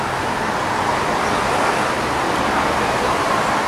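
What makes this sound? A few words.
traffic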